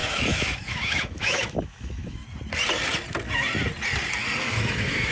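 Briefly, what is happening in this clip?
Electric drive motor and geartrain of a 1/10-scale RC rock crawler whining as it drives over dirt and rocks.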